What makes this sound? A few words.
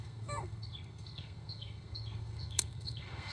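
chirping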